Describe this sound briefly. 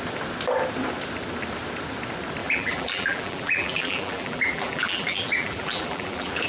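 Indian Runner ducklings paddling and shuffling in shallow bathtub water.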